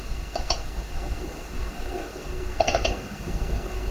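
Computer mouse buttons clicking quietly: a pair of clicks about half a second in and another short cluster of clicks near three seconds.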